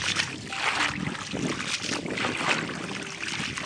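Plastic basket scooping and sloshing through shallow muddy water, with repeated splashes about two a second.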